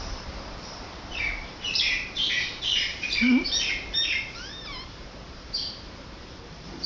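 Newborn puppy squeaking, a quick run of high-pitched squeaks ending in two falling whines, then single squeaks a little later.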